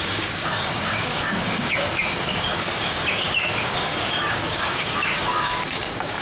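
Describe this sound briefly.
A steady, high-pitched chorus of insects droning outdoors.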